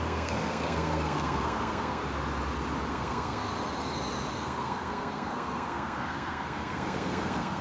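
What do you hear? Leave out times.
Steady road traffic: cars and minibuses passing on a busy multi-lane road, with a continuous low engine rumble and the hiss of tyres rising and falling as vehicles go by.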